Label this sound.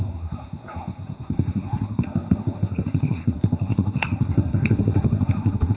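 motorcycle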